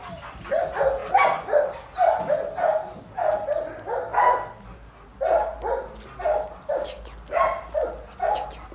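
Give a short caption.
Shelter dogs barking over and over in short, repeated barks.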